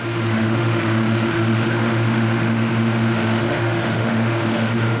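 Two 30 hp outboard motors running steadily at cruising speed, pushing a loaded inflatable trimaran, with a constant engine drone over the rush of churned water and wind.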